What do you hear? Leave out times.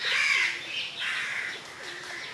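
Garden birds chirping and trilling.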